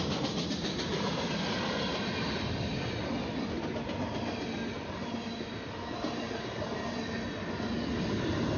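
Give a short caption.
Freight cars of a Union Pacific manifest train rolling past close by.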